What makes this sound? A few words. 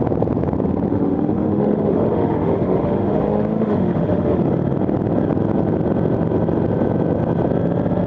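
motorcycle engine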